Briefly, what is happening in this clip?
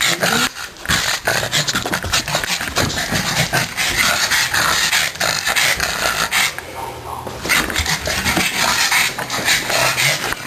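A pug panting and growling during rough play.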